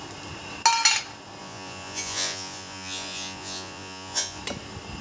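A metal spoon knocking and scraping against a kadhai of simmering curry, with one sharp ringing clink about a second in and a few lighter knocks later.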